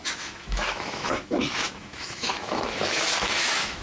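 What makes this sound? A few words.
fabric rustle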